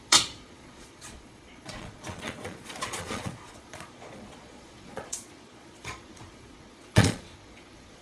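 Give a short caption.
Metal utensil clattering and scraping against a stainless steel pot, its steamer basket and crab shells, in irregular clicks and knocks.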